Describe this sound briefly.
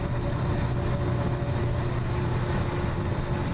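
Interior noise of a Scania OmniCity articulated bus on the move: a steady engine and road rumble, with a drivetrain whine that slowly rises and falls in pitch as the bus speeds up and slows. Scattered clicks and rattles from the bus body and fittings.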